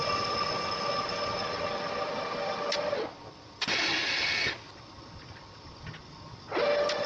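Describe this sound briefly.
Manual metal lathe facing an aluminium pulley blank: a steady whine with a high ringing tone from the cutting tool.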